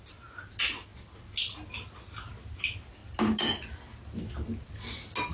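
Metal spoons clinking against ceramic bowls and a metal tray while eating: a handful of scattered sharp clinks, the loudest about three seconds in.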